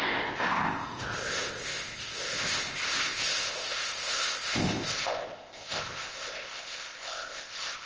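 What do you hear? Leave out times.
Paint roller loaded with wet paint, rolled back and forth over plastered walls and ceiling: a repeated rasping swish with each stroke.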